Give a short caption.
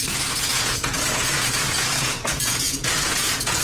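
Stainless steel spoons and forks clinking and clattering against each other without pause as handfuls are picked out of a heaped trough of silverware and sorted. A steady low hum runs underneath.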